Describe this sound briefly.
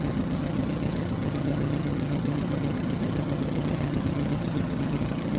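Ford 8N tractor's four-cylinder flathead engine running steadily at a slow idle.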